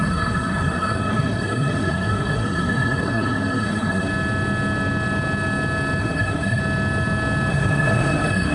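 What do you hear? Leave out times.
A steady machine drone: a constant high whine of several held tones over a low rumble.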